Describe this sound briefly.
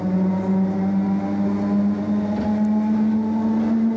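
Electric multiple unit's traction motors whining from inside the carriage, the whine rising steadily in pitch as the train accelerates, over the rumble of the train running on the track.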